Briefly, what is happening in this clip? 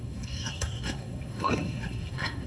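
Metal clinks and short scrapes as a brake caliper bracket is handled and lifted off a front disc rotor.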